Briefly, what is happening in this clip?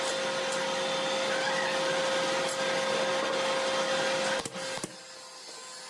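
Workshop power tool running on wood in long steady stretches, with a constant hum under it, and in between a string of sharp single shots, typical of a pneumatic nail gun driving nails into pine.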